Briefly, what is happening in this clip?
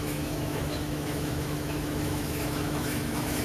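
Steady machine hum with a constant low tone, with faint light clinks as enamelled metal kettles are handled on a metal rack.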